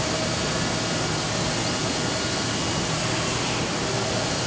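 Okuma MCR-B II double-column machining center running through an automatic head change: a steady machine hiss and hum, with a faint whine over the first second and a half as the ram moves.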